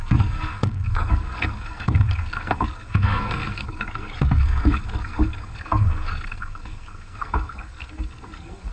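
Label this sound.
kayak paddle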